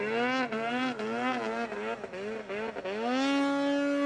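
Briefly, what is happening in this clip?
Snowmobile engine revving hard in deep powder. It starts faint.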